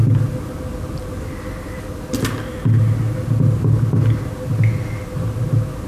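Handling noises from gluing buttons onto a frame with a hot glue gun: soft low knocks and bumps on the tabletop and one sharp click about two and a half seconds in, over a faint steady hum.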